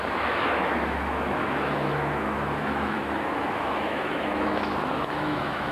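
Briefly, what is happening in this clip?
Steady outdoor street noise.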